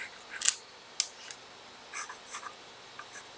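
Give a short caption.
Small paintbrush dabbing and stroking on paper: irregular short, scratchy taps.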